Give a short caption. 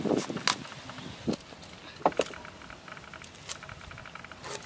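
Climbing perch being scaled against a boti's iron blade: irregular rasping scrapes and sharp clicks as the scales are rubbed off.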